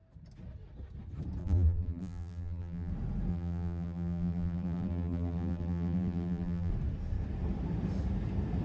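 Heavy truck's diesel engine heard from inside the cab, building as the truck moves off and then running steadily under way. There is a loud thump about two seconds in.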